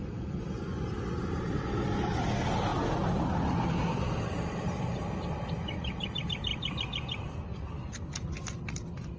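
A passing vehicle, its noise swelling to a peak about three seconds in and then fading. A short rapid run of high chirps follows, and a few sharp clicks come near the end.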